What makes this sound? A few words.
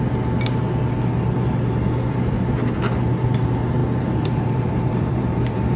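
room hum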